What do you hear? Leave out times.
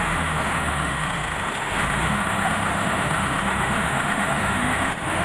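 Diesel engine of a 1985 UTB Universal 640 4x4 tractor running steadily as its front loader lifts and pushes a shed wall.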